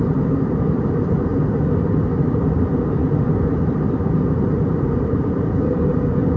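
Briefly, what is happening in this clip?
Steady cabin noise inside an Airbus A319-100 on approach: the low rumble of its CFM56 turbofans and airflow over the fuselage, unchanging throughout.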